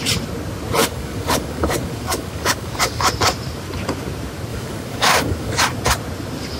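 Short, dry scratchy strokes of a small bristle brush scrubbing across paper, coming at irregular intervals, with a louder pair a little past the middle.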